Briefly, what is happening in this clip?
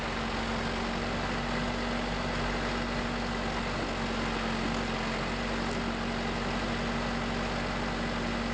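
Branson 5025C tractor's diesel engine running at a steady speed while it powers the hydraulic timber crane loading logs.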